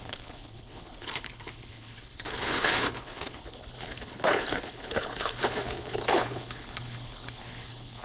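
A thin plastic bag crinkling and rustling in irregular bursts as it is handled, with a couple of sharper clicks or knocks in the middle.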